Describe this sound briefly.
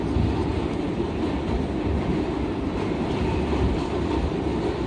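New York City Subway B train running, heard from inside the car as it pulls out of a station into the tunnel: a steady rumble that grows slightly louder.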